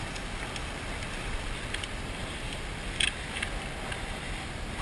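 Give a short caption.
Steady wind noise on the microphone with a low rumble, and a few faint clicks as hands rig a bait strip onto a jig hook.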